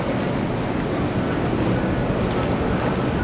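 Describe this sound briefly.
Steady wash of water, with wind noise on the microphone.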